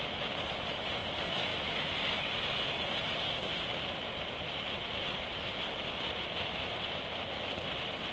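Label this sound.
smoke grenade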